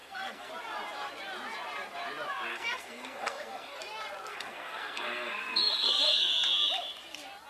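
Spectators chatter and call out. About five and a half seconds in, a referee's whistle sounds one shrill, steady blast of about a second, blowing the play dead.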